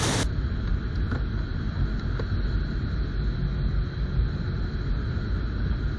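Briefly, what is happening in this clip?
Rushing whitewater of a mountain creek and waterfall, with wind buffeting the microphone.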